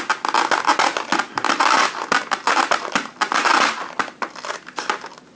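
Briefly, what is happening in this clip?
Hands and a screwdriver working at a polystyrene foam box, with rubbing, scraping and clicking of the foam. A dense run of scrapes and clicks comes first.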